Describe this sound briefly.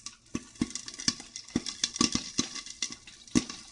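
Popcorn kernels popping in hot oil in a lidded pan on the stove.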